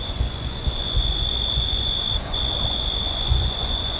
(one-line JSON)
{"title": "Riserva Naturale dello Zingaro, San Vito Lo Capo TP, Italia [hatoriyumi] - Paesaggio estivo notturno", "date": "2012-07-01 22:25:00", "description": "Paesaggio estivo notturno con cicale, grilli e insetti", "latitude": "38.09", "longitude": "12.80", "altitude": "94", "timezone": "Europe/Rome"}